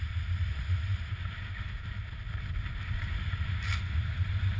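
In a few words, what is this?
snowboard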